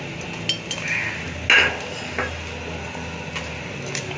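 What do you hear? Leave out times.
Kitchen utensils clinking.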